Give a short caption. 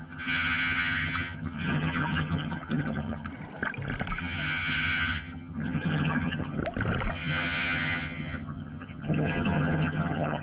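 Scuba diver breathing through a regulator underwater.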